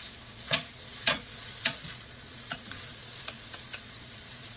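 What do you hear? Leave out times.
Glass noodles, mushrooms and vegetables sizzling in a stainless steel skillet while being stir-fried, with a wooden spatula and a metal spatula knocking and scraping against the pan in irregular sharp clicks over the steady frying hiss.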